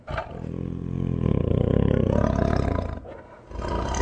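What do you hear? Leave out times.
Tiger roaring and growling.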